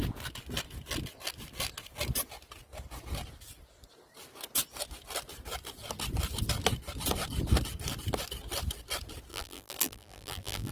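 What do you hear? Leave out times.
Small hand saw rasping in quick, steady back-and-forth strokes, stopping briefly a few times between runs.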